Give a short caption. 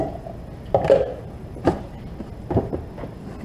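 Kitchen clatter.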